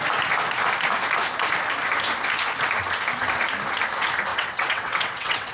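Audience applauding: many hands clapping together, easing off slightly toward the end.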